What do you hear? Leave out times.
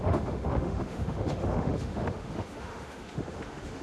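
Wind rumbling on the microphone over steady city street noise.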